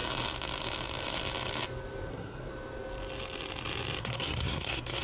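MIG welding arc crackling and sizzling as a muffler is welded onto a steel exhaust header. The crackle cuts off abruptly about one and a half seconds in and starts again about a second later.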